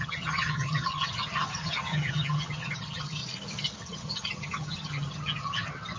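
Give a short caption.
Masala-coated chicken pieces dropped into hot oil in a large iron kadai, the oil sizzling and crackling hard as they deep-fry.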